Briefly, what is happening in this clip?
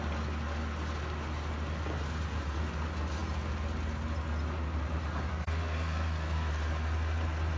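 Heavy diesel engine of earthmoving equipment running steadily with a deep drone, the pitch drifting slowly up and down, and a couple of sharp knocks.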